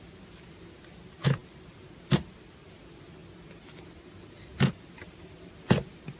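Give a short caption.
Thick white slime being pressed and folded by hand, giving faint, irregular clicking pops, about eight of them.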